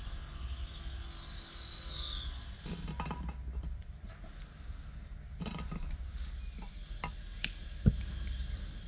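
Metal clinks and knocks of a camping gas burner and its butane canister adapter being handled and set in place. The knocks come in scattered clusters, with one sharp knock near the end the loudest.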